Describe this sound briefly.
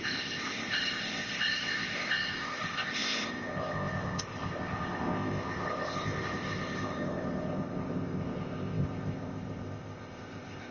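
An NJ Transit ALP-46 electric locomotive and its bilevel coaches roll past over a grade crossing, a continuous rumble with wheel clickety-clack throughout.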